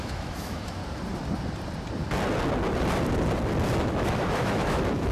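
Strong storm wind buffeting the microphone in a dense rumbling noise, with foaming seawater rushing at first. The noise jumps louder about two and a half seconds in and cuts off suddenly at the end.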